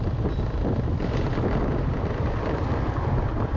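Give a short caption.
Heavy wind rush buffeting the microphone of a moving motorbike, with the bike's running noise underneath, steady throughout.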